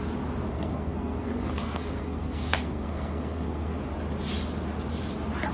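A yellow-bristled broom sweeping a concrete slab: a series of brisk, uneven swishes of bristles across the surface, the loudest about four and a half seconds in.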